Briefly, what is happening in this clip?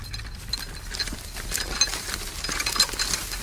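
Metal clinking and rattling from a horse-drawn harrow and its harness chains as a Belgian draft horse pulls it along.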